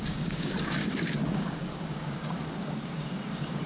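Rustling and light crackling of dry grass and twigs as someone moves through brush at the water's edge, over a low steady rumble.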